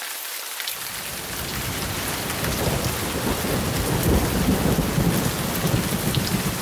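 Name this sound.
thunderstorm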